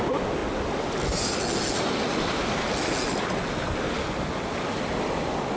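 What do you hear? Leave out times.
Sea waves washing onto the shore in a steady surf, with wind on the microphone.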